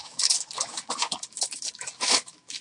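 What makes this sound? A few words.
card pack wrapper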